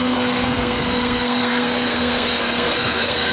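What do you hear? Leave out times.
Regional train running at speed, heard through an open carriage window: a steady rush of wind and rolling noise with steady whining tones.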